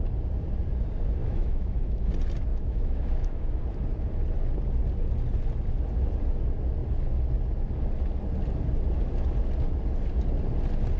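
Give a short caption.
Off-road vehicle driving on a dirt trail: a steady engine drone and tyre rumble, with scattered knocks and rattles from bumps in the track.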